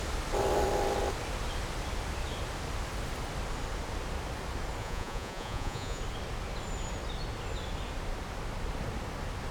Fen Covert, UK - Ancient wetland wood in a gale; inside and outside a creaky tree
A snippet from several days of gales. Fen covert is a very atmospheric old wetland wood, left untouched for decades. The birches and alders have fallen, slanted, grown and died into fantastic mossy shapes and sculptures. A dead tree, cracked but still upright leans on another. They move together in the wind. The creak is faintly audible to the ear amongst the hiss and swell of leaves and branches, but very loud and close to the contact mic placed in the trunk. This track is a mix of the outer and inner sounds in sync.